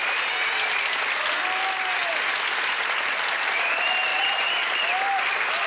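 Sustained, steady applause from a studio audience and performers clapping, with short scattered calls rising and falling above it.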